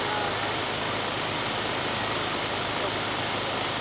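Steady outdoor background noise: an even hiss with a low hum underneath and no distinct event.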